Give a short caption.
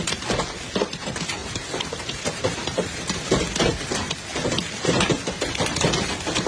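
Muddy floodwater pouring over a stepped concrete weir: a loud, steady rush.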